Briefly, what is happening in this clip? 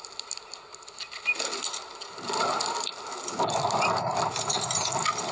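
Birds at a seed feeder.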